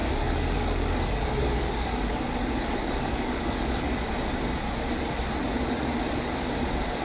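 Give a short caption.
Subaru WRX S driving on a wet track: a steady, loud rumble of engine and road noise that swells several times as the engine load changes.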